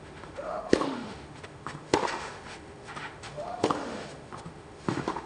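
Tennis rally: racket strikes on the ball every second or two, five in all. Twice a player gives a short grunt that falls in pitch as he hits.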